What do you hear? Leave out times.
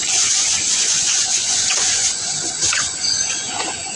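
A person eating up close: scattered sharp smacking and crunching clicks as rice is taken by hand and a raw green vegetable is bitten and chewed, over a steady high-pitched insect buzz.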